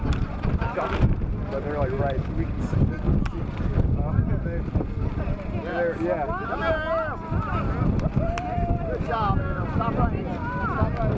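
Wind buffeting the microphone in a steady low rumble, with indistinct voices of people talking, clearest in the second half.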